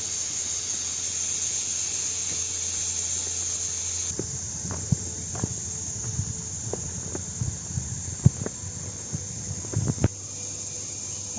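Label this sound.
insects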